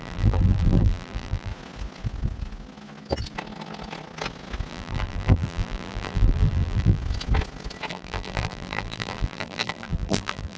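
Handling noises from putting a riding mower's rear wheel back on: scattered sharp clicks and knocks of metal and rubber parts, with a couple of stretches of low thuds.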